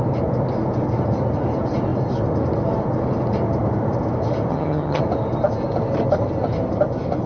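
Truck engine and road noise heard inside the cab at steady cruising speed, with light rattles and a sharp click about five seconds in.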